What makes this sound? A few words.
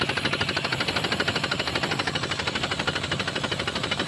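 circular saw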